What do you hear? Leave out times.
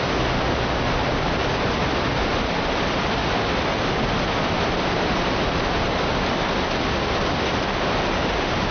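Cloudburst: heavy rain pouring down as a dense, steady hiss.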